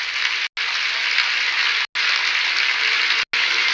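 Audience applauding, steady, cut by three brief dropouts in the audio about every second and a half.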